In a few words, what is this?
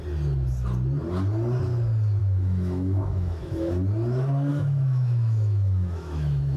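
car engine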